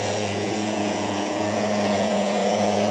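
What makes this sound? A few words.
fogging machine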